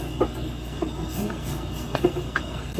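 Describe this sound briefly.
A mashed potato and vegetable sandwich filling being stirred with a paddle, with wet crackling over a steady low hum.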